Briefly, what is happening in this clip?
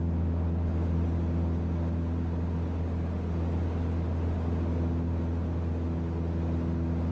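Ultralight aircraft's engine and propeller droning steadily in flight, a low hum with wind rushing over the open cockpit.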